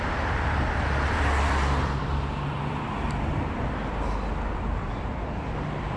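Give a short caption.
Street traffic close by.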